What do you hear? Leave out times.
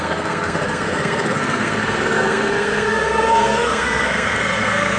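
Rebuilt Volvo Penta HS1A 2-to-1 reduction marine transmission running on a test stand, driven through its input pulley. It is a steady mechanical run, quiet by the mechanic's account.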